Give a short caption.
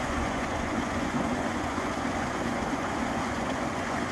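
Creek water rushing steadily.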